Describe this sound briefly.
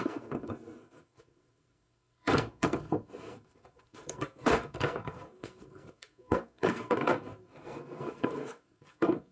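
Mighty Hoop magnetic embroidery hoop being handled, its plastic frame and metal bracket clacking and knocking as the magnetic frames are fitted together. Several sharp clacks come in a scattered series.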